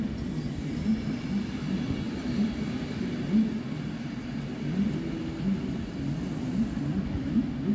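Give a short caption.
Belgian SNCB AM80 electric multiple unit running along the station platform, a steady low rolling noise of the train passing.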